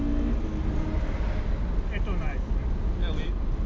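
Honda S2000's 2.0-litre F20C four-cylinder engine, fitted with aftermarket headers, heard from inside the open car at speed: a steady engine note that falls away about half a second in, leaving loud road and wind noise.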